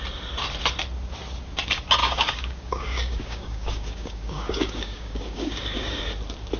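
Hands handling cardboard hang tags and a kids' hiking boot: irregular rustling, crinkling and small clicks, with a few brief squeaks of the boot's material as it is picked up and turned.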